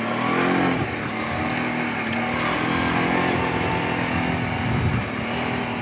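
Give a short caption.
Kawasaki Brute Force 750 ATV's V-twin engine running on a rough trail, revving up and dropping back several times as the throttle is worked, with a couple of low thumps in between.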